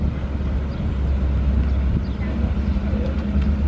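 First-generation Ford Mustang's engine running steadily as the car drives slowly past, a loud, low engine note.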